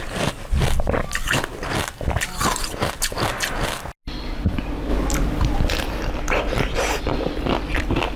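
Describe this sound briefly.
Close-up eating sounds.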